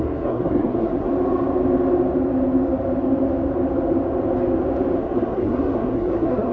Lisbon, Ponte 25 de Abril - under bridge, traffic
under bridge at river tejo. cars run over metal grades, train tracks below. incredible soundscape.
Lisbon, Portugal, 3 July 2010, 13:55